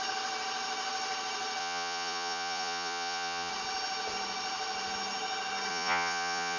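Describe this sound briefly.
Electric stand mixer running steadily at low speed.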